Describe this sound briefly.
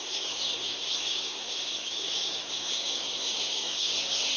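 Continuous high-pitched din of a large roosting colony of straw-coloured fruit bats (Eidolon helvum), many squeaking calls merging into one steady chatter.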